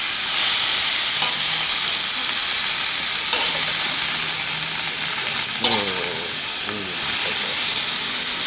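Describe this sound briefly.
Napa cabbage sizzling in hot oil in a wok while being stir-fried, with occasional scrapes of the metal spatula against the pan.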